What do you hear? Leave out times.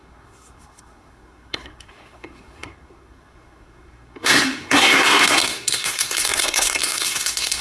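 Plastic swords clicking into the slots of a Minions pop-up barrel game.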